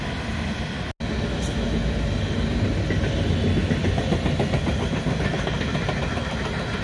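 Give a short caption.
Freight train of coal hopper wagons rolling past, a steady rumble of wheels on rail with some high ringing tones.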